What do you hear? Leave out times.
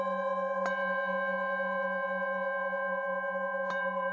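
Metal singing bowls ringing together in a sustained, layered drone, the low tone wavering slowly.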